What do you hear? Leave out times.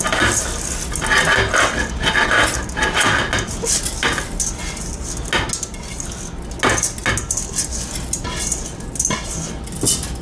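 Rinsed, wet long-grain rice scraped by hand out of a stainless steel bowl into a stainless steel pot: repeated irregular clinks and knocks of metal on metal as the bowl meets the pot, with the scraping rustle of the grains sliding in.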